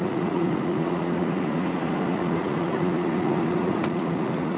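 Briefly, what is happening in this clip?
Steady cabin noise of an Airbus A320-232 taxiing, its IAE V2500 engines at low taxi power.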